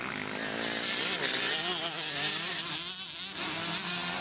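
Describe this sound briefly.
MX2-class motocross bikes racing, their engines revving up and down in quick, wavering changes of pitch as several bikes run the track at once. The sound dips briefly a few times as bikes move away.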